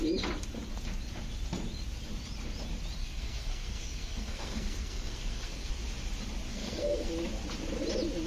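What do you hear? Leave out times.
Fancy pigeons cooing.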